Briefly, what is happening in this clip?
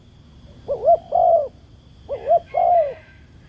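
Spotted dove cooing over and over.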